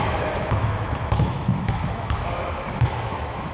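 Basketball being dribbled on a court floor, a run of irregular thuds, with voices in the background.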